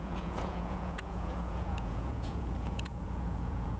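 Steady low rumble and drone inside a Washington Metro railcar, with a few sharp clicks scattered through it.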